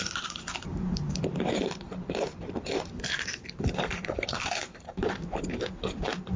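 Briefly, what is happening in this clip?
Close-miked mouth biting and chewing jelly and candy sweets: a rapid, irregular run of crisp crunches and clicks.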